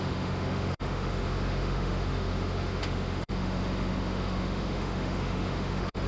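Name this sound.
boat engine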